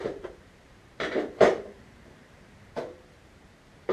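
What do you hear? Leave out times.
Metal parts of a VW Beetle 1600 air-cooled engine being handled while the sheet-metal fan shroud is worked off: scattered knocks and clanks.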